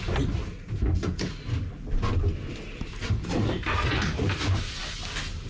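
Scattered knocks, clicks and rustling of handling in a wooden cabin, with a few low thuds and a longer stretch of rustling about three and a half seconds in.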